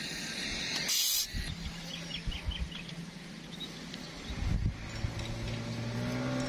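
Road traffic: vehicle engines humming steadily, with a short sharp hiss about half a second in and low thumps near the middle.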